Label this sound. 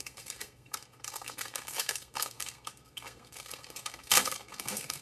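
card pack wrapper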